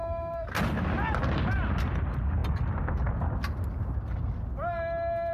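Ceremonial salute cannons firing blank rounds in a 21-gun salute. A long, drawn-out shouted firing command is followed by a sharp, loud cannon report. About five seconds later the same call comes again, and the next gun fires at the very end.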